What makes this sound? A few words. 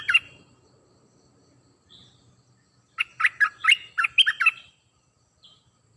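bulbul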